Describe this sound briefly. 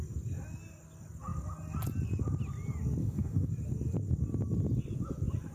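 Wind buffeting the microphone in a gusting rumble, with faint, distant voices shouting and calling.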